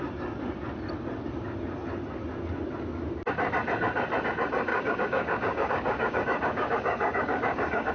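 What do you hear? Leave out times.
Large-scale model steam train running, with a rapid, steady chuffing rhythm and the rumble of wheels on the track.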